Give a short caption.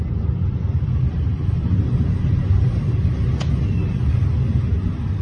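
Strong typhoon wind blowing: a steady low rumble that swells and eases.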